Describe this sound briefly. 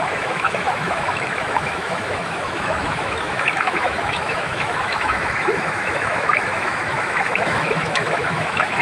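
Small waterfall splashing into a rocky pool and a shallow stream running over stones: a steady rush of water flecked with many small splashes.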